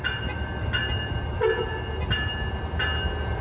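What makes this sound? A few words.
train horn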